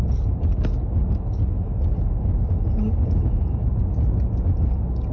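Steady low road and engine rumble inside a moving car's cabin, with a few faint clicks.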